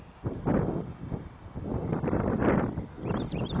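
Irregular footsteps scuffing on dry dirt as someone walks with a handheld camera, with some rustling between the steps.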